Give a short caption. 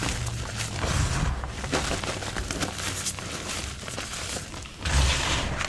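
Hands crushing and crumbling lumps of reformed gym chalk into loose chalk powder: irregular dry crunching and crackling with soft dull thumps.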